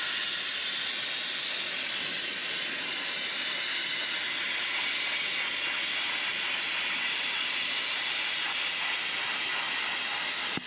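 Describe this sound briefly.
Handheld air plasma cutter torch cutting through sheet metal: a loud, steady hiss of the arc and its air jet.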